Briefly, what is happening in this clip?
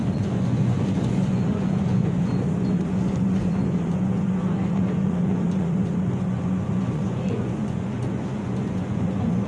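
Tatra T3 tram running along the track, heard from inside the passenger car: wheels rumbling on the rails under a steady low hum.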